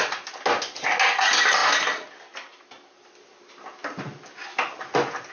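Metal clattering and clicking as a kneading hook is fitted into a stand mixer and its stainless-steel mixing bowl is handled. A dense stretch of rattling about one and a half seconds in, then a few sharp clicks near the end.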